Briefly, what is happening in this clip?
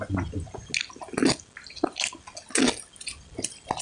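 Close-up chewing and biting of corn on the cob: irregular crisp clicks and wet crunches as kernels are bitten off the cob and chewed.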